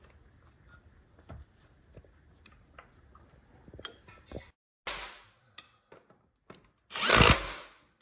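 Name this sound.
impact wrench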